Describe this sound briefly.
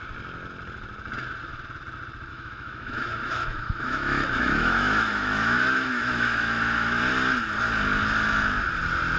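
A single-cylinder sport ATV engine revving and accelerating, its pitch rising and falling through the gears, heard close from the quad itself.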